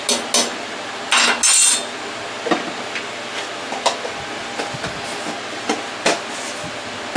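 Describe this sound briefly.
Irregular clinks and knocks of a metal spoon against a stainless steel stock pot and of utensils and a jar being handled on a countertop.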